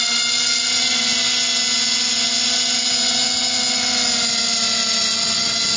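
FPV250 quadcopter's 1806 2400Kv brushless motors and propellers whining steadily in flight, heard close from the camera on the frame, the pitch drifting slightly.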